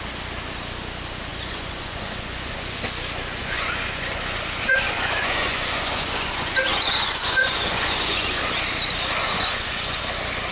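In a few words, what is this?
RC car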